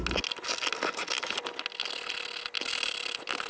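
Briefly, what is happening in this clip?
Hands prying and sliding the cover off the eSAP-30 active probe's case.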